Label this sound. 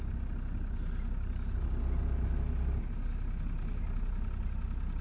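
boat engine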